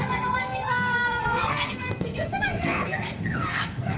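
A group of young children shouting and squealing as they play, with one long high-pitched squeal in the first second and a half, followed by shorter, overlapping cries and chatter.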